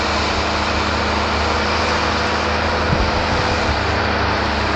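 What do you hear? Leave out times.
Diesel engines of farm tractors (a Same Iron 160 and a Valtra T190) running steadily under load while plowing, growing louder as they come closer.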